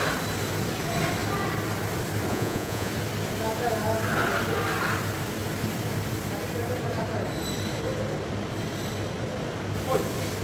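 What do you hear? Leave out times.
Steady mechanical rumble and hum of a fish-processing floor, with indistinct voices in the background and a few short knocks.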